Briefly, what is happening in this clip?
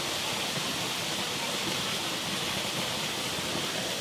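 Stream rushing steadily, a continuous wash of flowing water.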